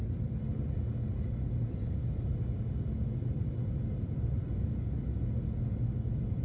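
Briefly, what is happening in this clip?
Cabin noise of a Boeing 737 MAX on approach, heard from a seat beside the wing: its CFM LEAP-1B turbofans and the airflow make a steady low rumble, with a faint steady tone above it.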